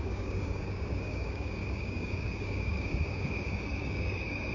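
Yamanote Line electric commuter train running, heard from inside the car: a steady low rumble from wheels and track with a steady high motor whine, and a second, lower whine that starts rising in pitch near the end.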